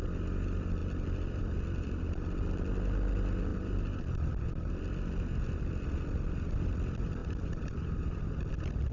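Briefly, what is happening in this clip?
Yamaha Aerox 155 scooter's single-cylinder four-stroke engine running under way, its note rising and falling as the throttle is worked.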